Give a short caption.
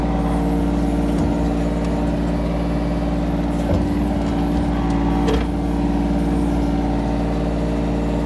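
Kobelco mini excavator's diesel engine running steadily under hydraulic load while it digs, its tone shifting as the boom and bucket work, with a few short knocks from the bucket in the soil.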